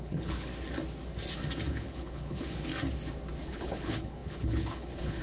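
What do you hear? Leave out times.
Hands kneading warm coxinha dough on a greased countertop: soft, irregular rubbing and pressing sounds over a steady low hum.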